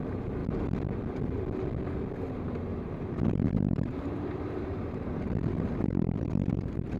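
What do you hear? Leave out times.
Toyota Land Cruiser driving a dirt road, heard from inside the cab: a steady low rumble of engine and tyres on dirt.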